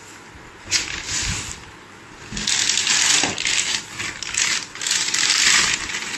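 Plastic packaging rustling and crinkling in several bursts, with light clatter of hard plastic mixer-grinder parts being picked up and set down.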